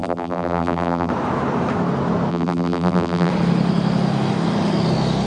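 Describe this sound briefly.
Road traffic passing close by.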